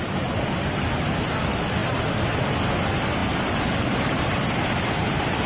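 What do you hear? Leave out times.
Lembah Anai waterfall in flood: a steady rushing of heavy falling water, with floodwater running over the road, growing a little louder.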